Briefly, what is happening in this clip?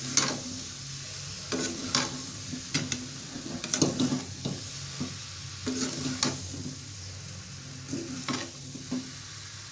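Spatula stirring moong dal dumplings through masala frying in oil in a steel kadai, with irregular knocks and scrapes against the pan over a steady sizzle.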